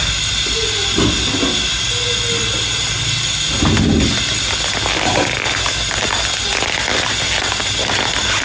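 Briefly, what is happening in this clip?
Pot of rice noodles and cabbage simmering in water.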